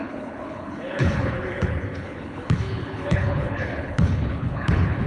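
Soccer balls being kicked and bouncing in a gym: about seven sharp thuds that echo off the hard walls, starting about a second in and coming every half second to a second, over background chatter of players.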